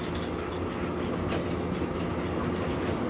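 Dry-erase marker writing on a whiteboard, a run of short squeaking and tapping strokes, over a steady low rumble.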